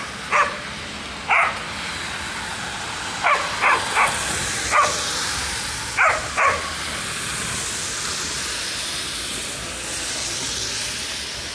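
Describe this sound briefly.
A dog barking in short, sharp barks.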